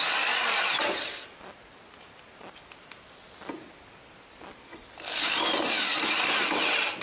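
Handheld electric drill run twice into the corner joint of a wooden frame, each run about two seconds long, its motor pitch rising and falling. Between the runs there are a few faint knocks.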